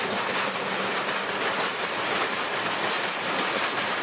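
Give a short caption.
Freight train hauled by an electric locomotive rolling past close by: a continuous heavy rumble and rattle of wagon wheels with rapid clacks over the rail joints.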